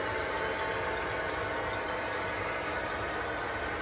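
Lionel O-gauge model trains running on three-rail metal track: a steady rumble of motors and wheels.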